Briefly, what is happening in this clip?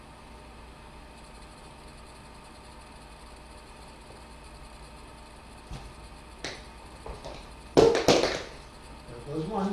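Steady room hum with a few faint clicks while tap shoes are being put on.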